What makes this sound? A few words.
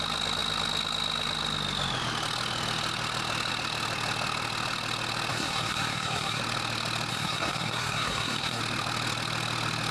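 diesel engine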